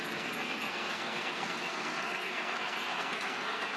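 Lionel model train passing close by: a New York Central steam locomotive followed by passenger cars, its wheels and motor running on the track in a steady rolling rumble.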